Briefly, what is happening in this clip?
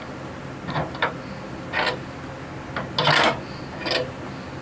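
A run of sharp metallic clicks and knocks.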